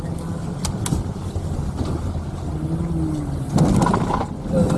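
Low rumble of a car towing a camping trailer rolling slowly, heard from inside the cabin. Two sharp clicks come about a second in, and the noise swells into a louder rush about four seconds in as the car nears the ferry's vehicle ramp.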